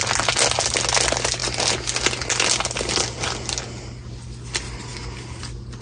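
Packaging crinkling as it is handled and opened, a quick run of small crackles that dies down about three and a half seconds in, followed by a soft click or two.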